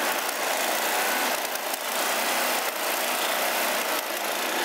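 Gas-engine two-stage walk-behind snowblower running steadily while it is pushed along a snowy driveway.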